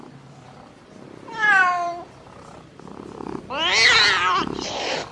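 A domestic cat meowing twice: a short call with a falling pitch about one and a half seconds in, then a louder, longer, rough yowl about three and a half seconds in. The cat sounds displeased, 'not really in a good mood'.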